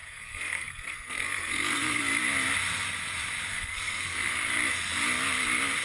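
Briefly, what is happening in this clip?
Honda CRF450 four-stroke single-cylinder motocross engine revving hard and backing off again and again as the bike is ridden, its pitch climbing through each throttle run, with wind rushing on the helmet-mounted camera.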